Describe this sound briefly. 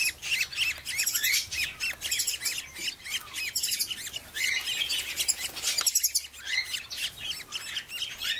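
Budgerigars chirping: a dense, unbroken stream of short high chirps and squeaks, many rising in pitch, overlapping one another.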